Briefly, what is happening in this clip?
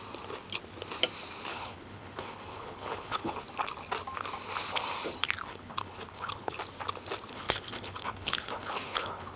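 Close-up chewing of a mouthful of crispy breaded fish stick.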